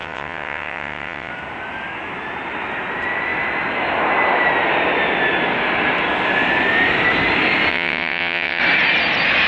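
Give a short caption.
Airbus A340-300's four CFM56 turbofan engines on landing approach, flying low overhead.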